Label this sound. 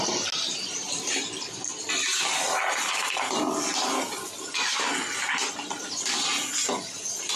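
whisking and stirring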